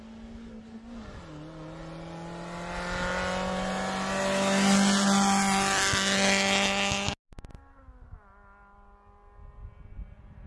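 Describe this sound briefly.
A race car's engine at high revs approaching and passing close, growing steadily louder.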